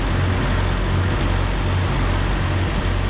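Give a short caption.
Wind buffeting the microphone in an uneven low rumble, over a steady hiss of road traffic.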